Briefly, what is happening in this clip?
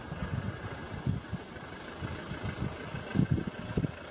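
A vehicle engine idling steadily, with irregular low thumps.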